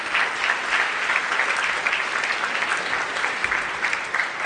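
Audience applauding, dense steady clapping that eases off a little near the end.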